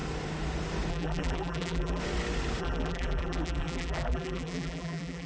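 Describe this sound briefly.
BMW E46 M3's S54 straight-six engine, heard from inside the cabin at racing speed, its pitch climbing under hard acceleration and falling away under braking for the corners, with a few short breaks in the engine note and a few louder peaks.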